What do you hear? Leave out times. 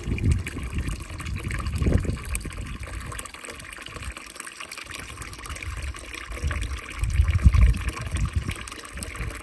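Spring water trickling steadily from a stone fountain.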